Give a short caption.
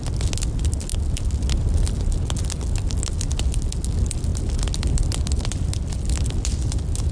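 Crackling fire: many irregular sharp pops and crackles over a steady low rumble.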